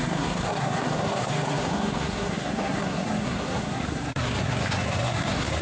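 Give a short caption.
ATV (quad bike) engine running at low speed.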